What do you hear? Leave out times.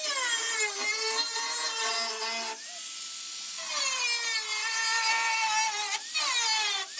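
Chicago Electric angle grinder with a cut-off wheel cutting through car body sheet steel. Its whine sags and recovers in pitch over and over as the disc bites and is eased off.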